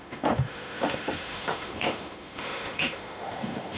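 Playing cards being handled and set down on the tabletop: a string of short, sharp clicks and taps, about six in four seconds, the loudest about two and three seconds in.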